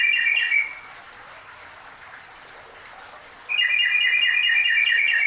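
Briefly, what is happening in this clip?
Caged songbird calling.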